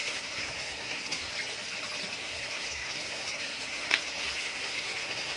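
Steady bubbling and trickling of water from an aeration line releasing air into a goldfish pond, with a faint low hum and one sharp click about three and a half seconds in.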